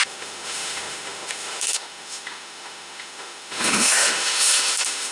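Hand-work noises on an engine being reassembled: a short, loud burst of noise just after the start, a few light clicks, and another brief noise burst about three and a half seconds in.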